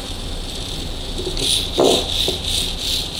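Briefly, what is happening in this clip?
A small Ozobot line-following robot drives along a paper track, its tiny motors giving a faint, steady high-pitched whine.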